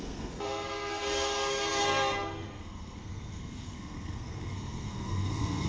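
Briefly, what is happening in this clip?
Freight train passing with wheel and car rumble.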